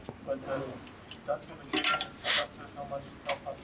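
Small metal clicks and clinks of steel bolts, washers and an Allen key being handled while the bolts are backed out of a bike's head-tube bracket, with a brighter clatter about two seconds in.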